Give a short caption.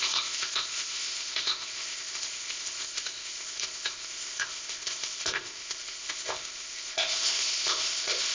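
Chopped onions, garlic and ginger-garlic paste frying in oil in a steel pan.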